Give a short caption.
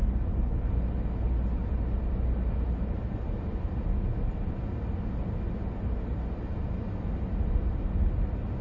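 Steady road and engine noise inside the cabin of a 2020 SsangYong Rexton Sports pickup cruising on a highway, its 2.2-litre diesel running at speed.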